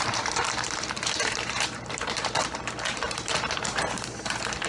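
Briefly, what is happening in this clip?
Plastic bag crinkling and rustling in irregular crackles as it is shaken and squeezed by hand, coating pieces of meat in flour.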